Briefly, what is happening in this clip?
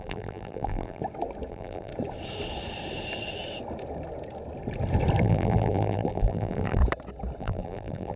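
Scuba diver breathing through a regulator underwater.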